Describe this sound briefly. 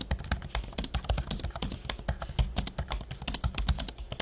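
Laptop keys and trackpads of the Razer Blade 15 Advanced and ASUS ROG Zephyrus G15 being typed on and clicked in turn. Stretches of fast, dense key clatter alternate with sparser, slower clicking.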